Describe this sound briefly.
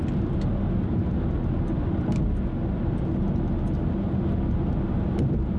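Steady road noise of a car driving at speed, heard from inside the cabin: a continuous low rumble of tyres and engine, with occasional faint light ticks.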